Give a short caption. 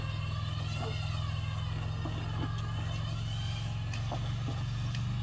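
A lifted third-generation Toyota 4Runner's engine running at low revs under load as the truck crawls over rock ledges.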